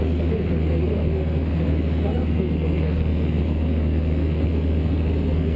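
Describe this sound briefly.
Light single-engine propeller plane's piston engine and propeller droning steadily in flight, heard from inside the cockpit.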